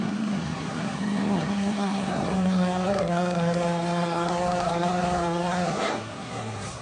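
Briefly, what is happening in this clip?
Chevrolet Duramax 6.6-litre V8 turbodiesel pickup at full throttle under heavy load, dragging a weight-transfer pulling sled: a loud, steady engine note held at high revs that grows louder as the truck comes closer.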